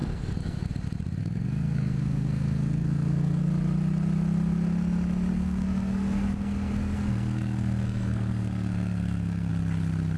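Yamaha FZ-07's parallel-twin engine running through a Two Brothers full exhaust under way. About a second in it picks up sharply under throttle and climbs, then holds a steady drone. It drops to a lower pitch about seven seconds in and falls off near the end as the throttle closes.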